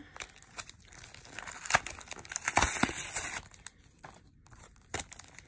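Cardboard backing and plastic of a Pokémon card blister pack being torn and crinkled by hand, with foil booster packs rustling; loudest about two to three and a half seconds in, then a few lighter crackles.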